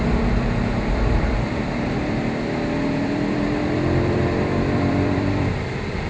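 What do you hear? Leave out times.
Cabin sound of a 2009 Audi RS4's V8 accelerating hard on a race track. Its engine note climbs in pitch and drops back at each upshift, over tyre and road noise.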